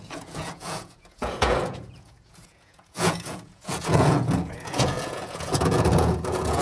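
Flat bar prying and scraping at an old bulkhead's rotted wooden sill on a concrete foundation: rough rasping of wood, a sharp knock about one and a half seconds in, and a longer run of scraping in the second half.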